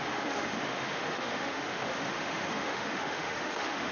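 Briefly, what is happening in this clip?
Class 31 diesel locomotive D5580 running along the line, seen from alongside the locomotive.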